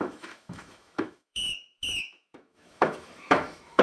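Drum major's whistle blown in two short blasts, then footsteps marching on a wooden floor at a steady pace of about two steps a second.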